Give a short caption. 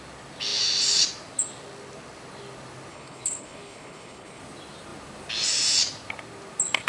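A bird in the tree calling.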